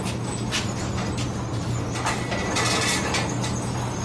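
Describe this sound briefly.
Folding steel engine hoist being handled and wheeled across a concrete floor: scattered short clanks and rattles from its frame, casters and hanging chain.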